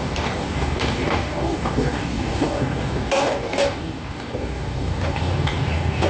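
Metal serving tray and bowls clinking as they are handled: light clicks throughout and two sharper clinks with a short ring about three seconds in, over a steady low hum and faint voices.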